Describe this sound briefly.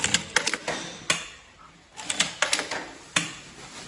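Industrial lockstitch sewing machine stitching in about five short bursts, each a quick run of sharp clicks and clacks, as it sews back and forth in its continuous back-stitch (bartack) mode.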